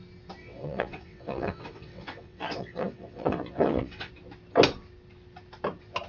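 Irregular mechanical clicks and clunks from hands-on work on the car with the engine off, the loudest knock just before five seconds in, over a faint steady hum.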